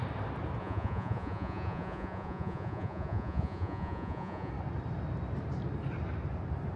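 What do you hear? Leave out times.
Steady city ambience: a low rumble of distant traffic.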